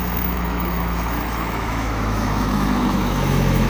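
A car engine humming low as the car drives past on the street, growing louder toward the end and cutting off suddenly.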